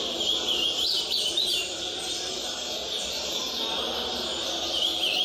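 Ultramarine grosbeak (azulão) singing a short warbled phrase about half a second in and starting another near the end, a rate typical of a bird giving about 12 songs a minute. Steady background noise runs beneath.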